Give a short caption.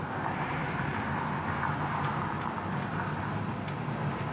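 Pontiac 301 V8 with a two-barrel carburetor pulling the 1979 Firebird Esprit away from a stop and accelerating: a steady engine drone.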